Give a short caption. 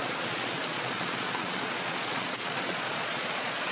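Steady rush of water flowing through a fish grader and counter's hoses and pouring out of a flexible hose into a perforated basket over a bucket.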